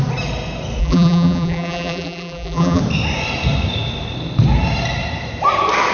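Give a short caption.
Badminton rally on a wooden indoor court.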